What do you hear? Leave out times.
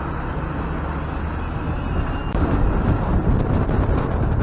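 Wind buffeting a motorcycle rider's microphone while riding in traffic, with engine and road noise underneath.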